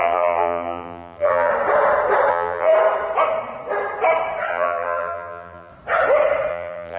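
Small dogs barking and yapping in repeated quick bursts during rough play, with a pause of about a second and a half in the middle. Each burst rings on briefly in a hard-floored room.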